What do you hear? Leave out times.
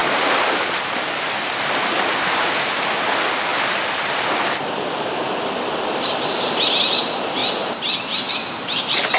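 Loud, steady rush of water.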